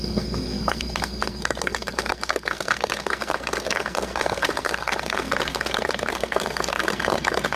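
Audience clapping, breaking out about half a second in and going on through the rest.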